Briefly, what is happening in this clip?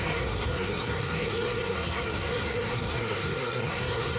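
Bee vacuum running with a steady whine while its hose sucks bees and comb out of an electrical box.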